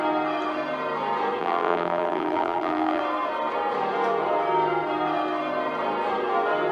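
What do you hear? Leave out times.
A ring of ten church bells, a 1945 Taylor ring, being change-rung full circle. The bells strike one after another in continuous rows, each row stepping down in pitch from treble to tenor.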